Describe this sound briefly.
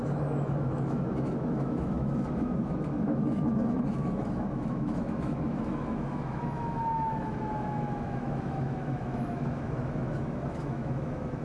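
Tram running on its rails, heard from inside the driver's cab.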